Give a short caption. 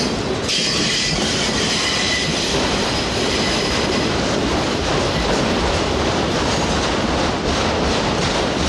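Autorack freight cars rolling past close by, with a steady rumble of steel wheels on rail and high wheel squeal that comes and goes.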